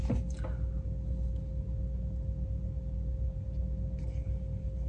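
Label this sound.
hum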